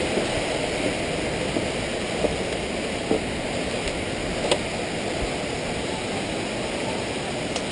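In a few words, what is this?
ambient noise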